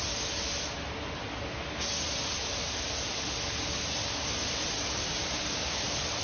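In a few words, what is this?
spray gun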